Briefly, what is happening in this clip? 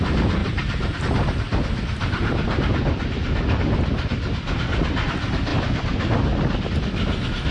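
Steam-hauled passenger train behind locomotive 3801 running along the line: a steady, loud rumble of carriage wheels on the rails with clickety-clack.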